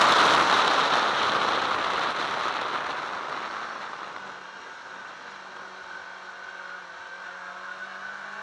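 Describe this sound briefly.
Onboard sport-motorcycle engine accelerating hard, its pitch climbing and stepping through upshifts.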